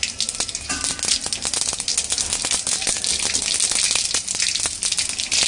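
Mustard seeds popping and crackling in hot oil in a kadai: many rapid sharp pops over a sizzle, growing louder and busier as the seeds start to splutter, the sign that the oil is hot enough for tempering.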